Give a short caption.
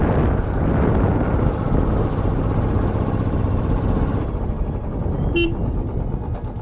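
Royal Enfield Classic 500's single-cylinder engine running on the move.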